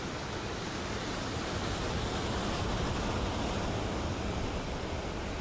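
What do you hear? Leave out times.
Wind blowing across the microphone.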